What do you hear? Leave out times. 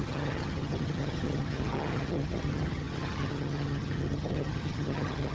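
Mi-8/Mi-17-family twin-turbine transport helicopter running on the ground as it taxis, a steady rotor and turbine noise with a low hum. Wind buffets the microphone.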